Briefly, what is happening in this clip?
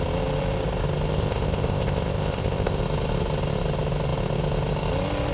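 Air Conception Tornado 280 paramotor's two-stroke engine and propeller running steadily at part throttle while a new engine is warmed up for break-in.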